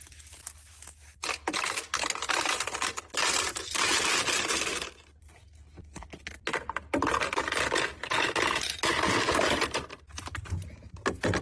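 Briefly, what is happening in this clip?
Ice cubes and ice balls clinking and clattering against clear plastic storage bins as they are dropped in, handled and scooped. The sound comes as runs of quick clicks and rattles with short pauses between them.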